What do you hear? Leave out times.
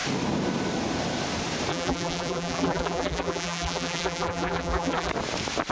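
Heavy rain falling steadily.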